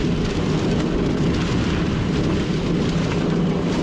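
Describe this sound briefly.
Portable drum concrete mixer running steadily, its drum churning concrete mix as it is tipped to pour the load into a wheelbarrow.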